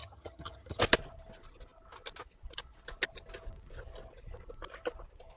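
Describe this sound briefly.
Irregular clicks and knocks of an Xbox One S's metal shield and plastic casing being handled and fitted together during reassembly.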